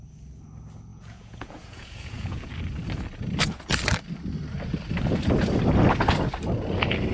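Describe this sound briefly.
2017 Scott Gambler 720 downhill mountain bike riding over a rocky trail.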